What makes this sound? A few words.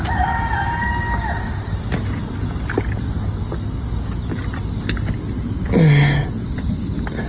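rooster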